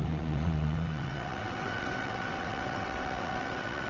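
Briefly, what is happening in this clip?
Aircraft engine drone heard from on board, a strong low hum that throbs slowly.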